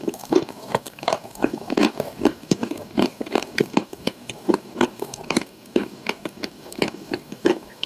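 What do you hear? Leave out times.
Close-up crunching and chewing of a dry, pressed clay 'cookie' on a lapel microphone.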